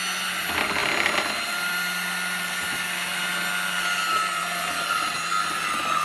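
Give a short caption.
Proctor-Silex electric hand mixer running with a steady whine, its beaters working flour into banana-bread batter.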